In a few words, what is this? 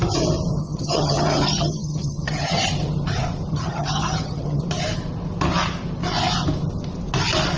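stirring spoon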